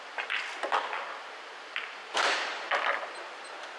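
Pool balls clicking: the sharp ball-on-ball and cue-tip clicks of play on a 9-ball table, several in quick succession, with a slightly longer rattle about halfway through.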